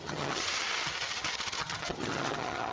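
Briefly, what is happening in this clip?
Fireworks aerial shells bursting overhead: a string of sharp, irregularly spaced bangs over a continuous crackling hiss.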